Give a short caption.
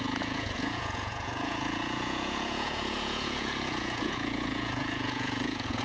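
Beta RR 525 enduro motorcycle's single-cylinder four-stroke engine, heard from a camera mounted on the bike, revving up and down as it is ridden over rough ground.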